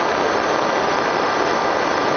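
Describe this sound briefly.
FPV Raptor model plane in flight, heard through its onboard camera: steady rush of wind and propeller noise.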